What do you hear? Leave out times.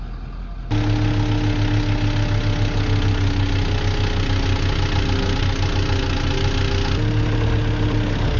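A heavy engine running steadily.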